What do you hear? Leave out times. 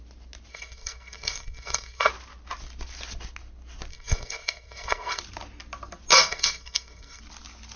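Clear plastic pocket pages for a ring binder crinkling and rustling as they are handled and shuffled, with scattered sharp clicks and taps.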